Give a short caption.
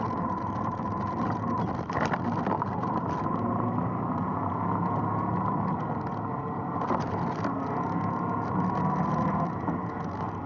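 ATV engine running under way, its pitch rising and falling as the throttle changes, with a few sharp knocks along the way.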